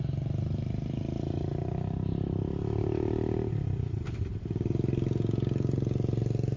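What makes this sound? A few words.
motorcycle engine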